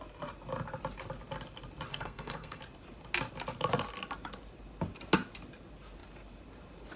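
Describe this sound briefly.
Juice poured from a centrifugal juicer's plastic jug into a glass, with light clicks and knocks of the plastic parts being handled. Later a cluster of sharper plastic clicks and knocks comes as the juicer is taken apart.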